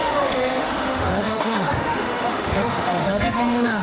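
Several people talking over one another, with a few thuds of a basketball bouncing on the court.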